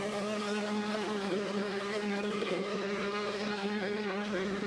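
Motocross bike engine running at steady, held revs, with a shift in the sound near the end.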